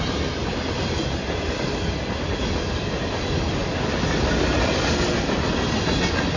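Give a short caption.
CSX coal train's hopper cars rolling past close by: a steady rumble with wheel clatter over the rail joints, and thin high squealing tones from the wheels that come and go.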